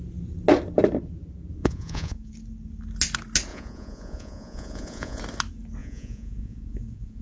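A few sharp knocks of handling, then a jet lighter clicks twice and hisses steadily for about two seconds as it lights the wicks of a spirit burner, cutting off sharply.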